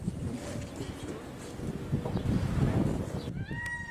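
Wind buffeting the microphone, with faint voices. About three and a half seconds in, the sound changes abruptly and a drawn-out animal call with a rising-then-falling pitch begins and carries on past the end.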